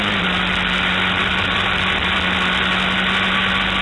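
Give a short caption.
Onboard sound of a race vehicle's engine at a steady high pitch under loud wind and road rush.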